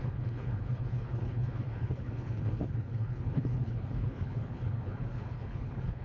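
Car cabin noise while driving: the engine and tyres make a steady low drone.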